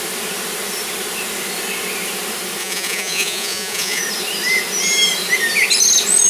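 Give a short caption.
Honeybees humming steadily around an opened hive, with a frame of comb covered in bees lifted out.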